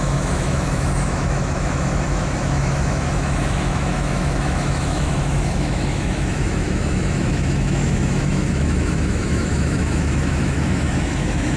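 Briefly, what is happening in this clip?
Alsthom (ALS) diesel-electric locomotive's diesel engine running steadily, a low even hum with no change in pace.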